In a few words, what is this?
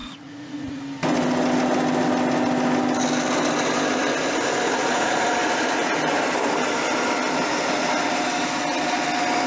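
bandsaw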